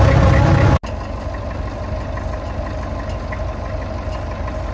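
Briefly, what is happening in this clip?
An old farm tractor's engine running, heard in three abrupt cuts: loud with a deep rumble from inside the cab while plowing snow.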